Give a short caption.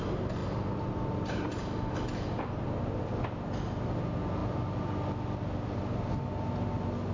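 Loud, steady mechanical drone with several held tones, overlaid by frequent short clanks and knocks.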